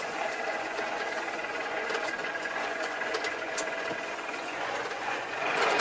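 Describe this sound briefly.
Massey Ferguson tractor's diesel engine running while driving, heard from inside the cab, with faint scattered clicks.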